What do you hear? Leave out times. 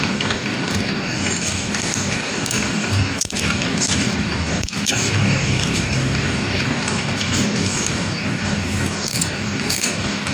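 Fabric shears cutting cloth along a paper pattern.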